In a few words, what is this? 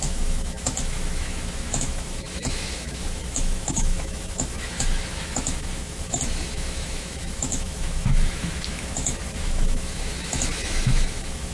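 computer mouse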